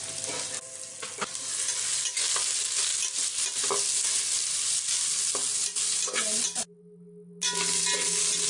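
Sliced onions, garlic and whole spices sizzling as they fry in oil in a metal pot, with a spatula scraping and clicking against the pot as they are stirred. The sound cuts out briefly about six and a half seconds in, then the sizzling picks up again.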